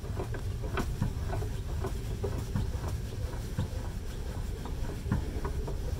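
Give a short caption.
Scissor jack being cranked by hand: faint, irregular small clicks and ticks from the crank rod and screw, over a low steady rumble.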